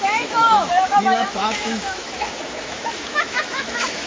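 Shallow river water running steadily, with a few brief splashes from people wading in it. Women talk over it in the first half.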